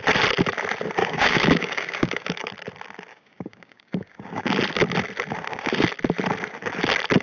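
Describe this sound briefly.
Gravel and rocks clattering and knocking through the steel nozzle of a Model 625 HD P hand dredge as it suctions up riverbed gravel, heard underwater: long stretches of dense rattling.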